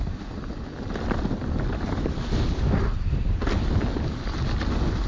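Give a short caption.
Wind buffeting the camera microphone during a mountain-bike descent, with the Orbea Occam's tyres rolling over dry fallen leaves and a few knocks as the bike hits bumps.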